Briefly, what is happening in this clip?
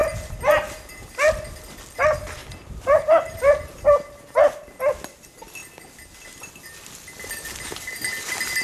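A pack of beagles baying on a rabbit's trail, many voices overlapping in a continuous chorus.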